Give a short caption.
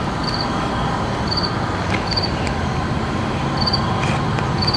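Night-time outdoor background of steady low hum.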